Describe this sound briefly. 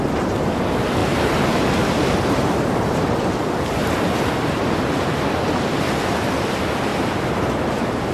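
Ocean surf.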